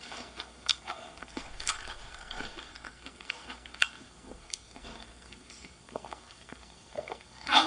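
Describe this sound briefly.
A person chewing and biting food close to the microphone, with many short mouth clicks and small crunches.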